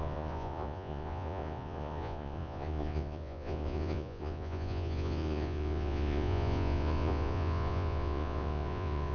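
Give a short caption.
Golf cart being driven: a steady low drone from the drive, with a higher tone that rises and falls several times as it speeds up and slows.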